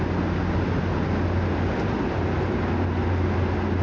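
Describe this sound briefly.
Steady drone of a truck's engine and road noise heard from inside the cab while cruising at highway speed, with a strong low hum underneath.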